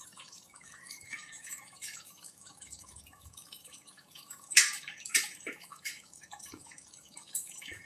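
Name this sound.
cooking curry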